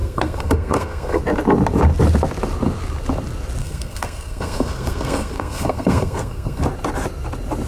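Plastic rear pillar trim panel of a Ford Focus being pried off with a plastic clip removal tool: scattered clicks, knocks and creaks as the panel flexes against the retaining clips still holding it, over a low steady rumble.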